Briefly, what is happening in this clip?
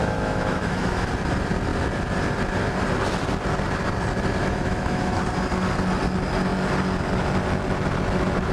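Ducati 899 Panigale's Superquadro L-twin engine running steadily at highway cruising speed, with wind rushing over the microphone.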